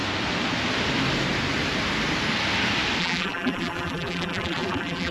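Hiss of tyres on a wet, slushy street, swelling about two and a half seconds in as a vehicle passes and then fading.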